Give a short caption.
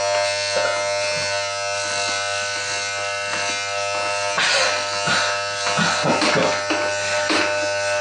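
Corded electric hair clippers running with a steady buzz while cutting a fade, with a few faint clicks and taps along the way.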